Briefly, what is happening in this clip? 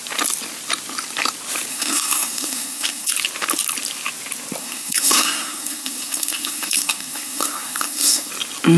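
Close-miked chewing of a burger topped with jalapeños: soft crunches and wet mouth clicks, quiet overall.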